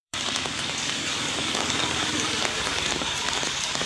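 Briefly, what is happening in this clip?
Steady rain, an even hiss dotted with many small drop ticks.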